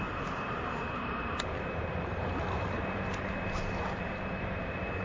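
Steady rushing of river current around a wading angler, with a low hum underneath and a few sharp clicks.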